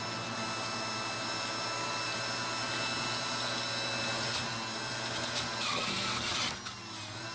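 Breville Commercial Juice Fountain XL Pro juicer motor running steadily, a steady high whine over a rushing hum, with a brief louder hiss about five and a half seconds in.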